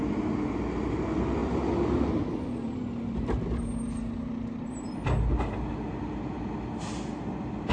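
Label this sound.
garbage truck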